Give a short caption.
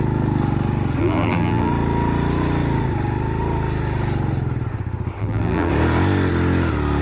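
Motorcycle engine running while the bike is ridden slowly over a rough, rocky track, its pitch rising and falling as the throttle opens and closes.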